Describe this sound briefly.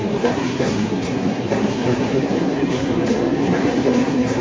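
A train running along the track, its wheels clattering over the rail joints in a steady, loud run of clicks and rumble.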